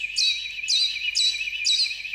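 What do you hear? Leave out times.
European goldfinch chicks begging to be fed.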